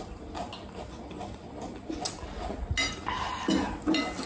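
Metal spoon clinking and scraping against glass tableware: faint small clicks at first, then a few sharp ringing clinks in the last two seconds.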